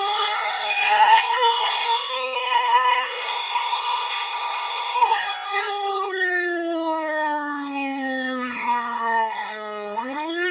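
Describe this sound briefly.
Darley Champion outdoor warning siren starting up.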